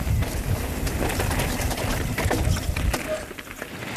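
A mountain bike rolling and landing on a dirt trail: tyre rumble on the dirt with sharp clicks and rattles from the chain and frame. It dies down about three seconds in.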